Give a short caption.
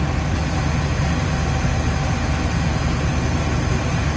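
CASE 465 skid steer's 86 hp diesel engine running steadily under load while powering a 96-inch FFC snow blower throwing snow, heard from inside the cab.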